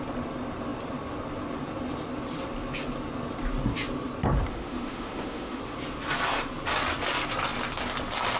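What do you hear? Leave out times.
A pot of spicy tofu broth boiling steadily on the stove.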